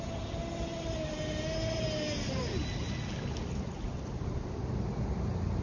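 Radio-controlled speedboat's motor whining, the pitch dropping as it slows and fading out about two and a half seconds in. A steady low rumble runs underneath.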